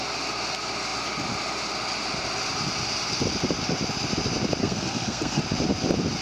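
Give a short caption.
Steady hiss and hum of a tram standing at the platform with its equipment running.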